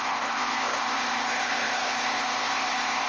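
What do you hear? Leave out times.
Jaipan 1200-watt mixer grinder running at full speed with a loud, steady whine while grinding ginger and garlic with a little water into paste in its small steel jar.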